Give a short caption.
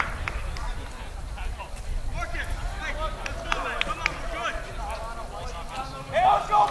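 Players and spectators shouting and calling across an outdoor soccer field.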